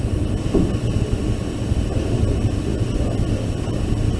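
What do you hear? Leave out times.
Steady low hum and hiss of background room noise.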